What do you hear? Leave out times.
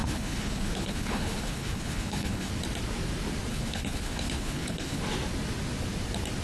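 Computer keyboard keys and mouse buttons clicking at an irregular pace.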